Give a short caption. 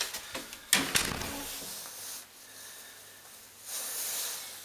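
Handling and movement noises from someone carrying the camera and getting into cover.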